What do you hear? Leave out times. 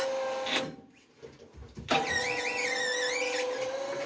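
Electric drive of a tracked (crawler) stair-climbing machine running under the load of a seated person, a steady motor whine.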